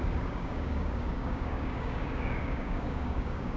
Calais, ferry docks
Calais, parking facing the ferry docks. Zoom H2.